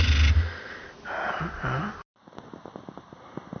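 A loud handling thump and rumble on the microphone, then a short breathy snort of laughter. After a sudden cut come only faint scattered clicks.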